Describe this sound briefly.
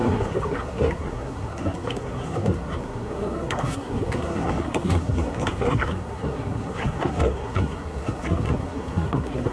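Small waves lapping and slapping against the hull of a small moored fishing boat, with scattered short knocks and a low wind rumble on the microphone.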